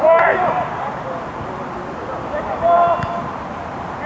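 Voices calling out across a soccer field: a loud shout shortly after the start and a shorter held call about three seconds in, over steady open-air field noise.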